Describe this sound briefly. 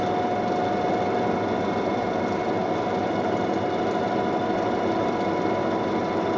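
Churchill TWB roll grinder running steadily: a constant machine hum carrying several steady whining tones, with no change in speed or level.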